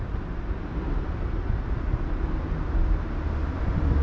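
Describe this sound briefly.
City street traffic: motor vehicles passing.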